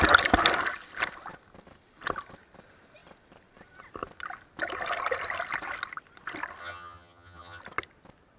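Seawater splashing in two loud bursts, one at the start and one about four and a half seconds in, with small splashes and drips between.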